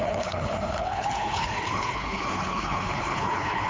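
An emergency vehicle siren wailing, its pitch rising slowly for about two seconds and then slowly falling, over steady road traffic noise.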